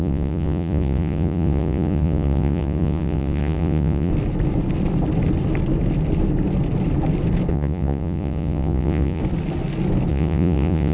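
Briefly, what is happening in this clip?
Mountain bike riding over a dirt track: a loud, steady rumble of wind on the microphone and tyres on the ground, with small crackles and rattles scattered through it.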